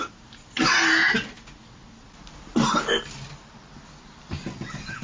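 A man gagging and coughing in disgust in a few separate short heaves, the longest about half a second in and a sharp one about two and a half seconds in.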